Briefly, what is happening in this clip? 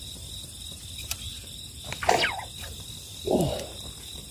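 Crickets and other insects trilling steadily in a high-pitched chorus.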